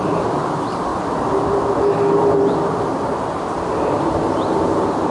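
Rural outdoor ambience: a steady low background rumble with a few faint, brief bird chirps. A droning hum swells about one and a half seconds in and fades, then returns more faintly later.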